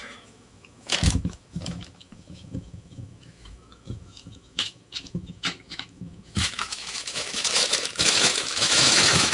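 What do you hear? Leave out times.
Paper wrapper crinkling and rustling as a burrito on it is handled.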